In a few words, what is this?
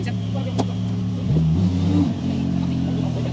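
buggy engine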